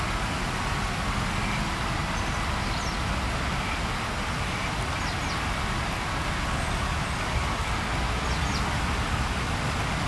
Soundscapes > Urban
Recorded at the riverbank of Kamogawa River in Kyoto, someone is playing pianica under a bridge. You can hear distant morning traffic and occasional birdsongs. Recorded by Teenage Engineering TP-7.
city, traffic